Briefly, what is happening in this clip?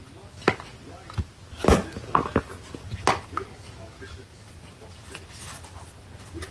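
Sharp clicks and taps, about a dozen at irregular intervals, from a black magnetic flip case for an iPhone XR being handled, its cover flipped open and pressed shut.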